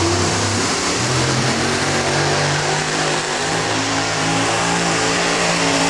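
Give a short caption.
Supercharged pulling-truck engine running flat out under load as the two-wheel-drive truck drags the weight-transfer sled.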